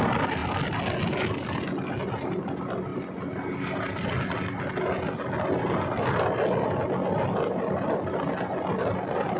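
River speedboat's engine running steadily at speed, its drone mixed with the rush of wind and water, heard from among the passengers aboard.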